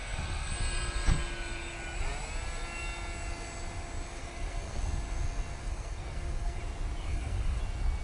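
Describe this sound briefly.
Electric brushless motor and propeller of a small foam RC flying wing whining in flight.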